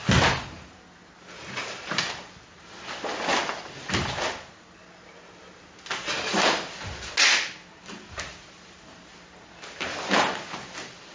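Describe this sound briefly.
A karateka's cotton gi snapping and bare feet stamping and sliding on a wooden stage floor through the moves of a kata.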